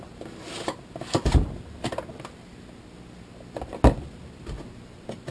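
Cardboard product box being handled and opened: scattered light rustles and knocks, with a sharper single knock about four seconds in.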